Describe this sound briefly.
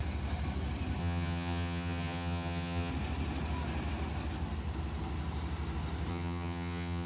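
Combine harvester running close by.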